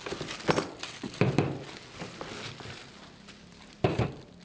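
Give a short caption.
Plastic trimmer parts (wheels, blade guards, battery packs) and a metal saw blade set down one after another on a table.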